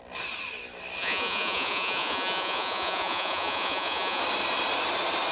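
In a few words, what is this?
electric drill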